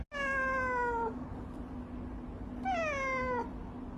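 Orange cat meowing twice: two long meows that each fall in pitch, the first about a second long and the second shorter, coming about two and a half seconds later.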